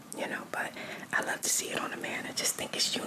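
A woman whispering close to the microphone, with hissy sibilants, in soft ASMR-style speech.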